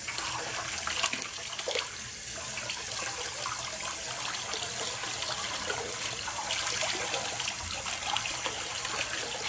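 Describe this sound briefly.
Tap water pouring steadily into a basin of water, with continual small splashes as a baby monkey is held and rinsed under the stream.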